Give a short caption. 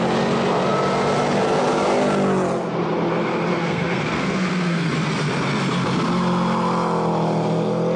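Subaru Impreza rally car's flat-four engine driven hard, its pitch rising as it accelerates and falling again at each gear change or lift for the turns, many times over.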